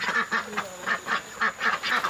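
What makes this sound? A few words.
duck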